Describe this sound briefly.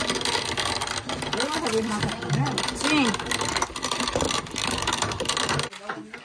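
Hand-cranked cast-iron grain mill grinding dry split peas, lentils and grain into powder.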